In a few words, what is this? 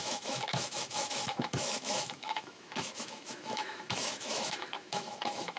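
paint tool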